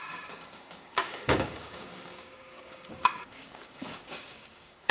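Irregular sharp knocks and clanks of workshop work on a fiberglass boat, about five in all, two of them with a brief metallic ring.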